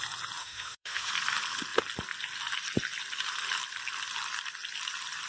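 Masala-battered fish fillet pieces deep-frying in hot oil over a medium flame: a steady sizzle full of fine crackling, with a few louder pops. The sound breaks off for an instant about a second in.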